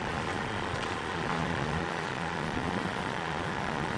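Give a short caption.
Steady vehicle engine hum with a rush of road and wind noise.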